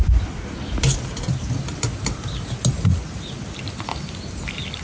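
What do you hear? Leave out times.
Boiled potato chunks lifted dripping out of their cooking water with a wire skimmer and tipped into a large aluminium bowl: water splashing and dripping.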